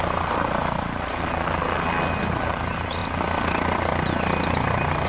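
Air ambulance helicopter in flight: steady turbine noise over the fast, even beat of the rotor blades.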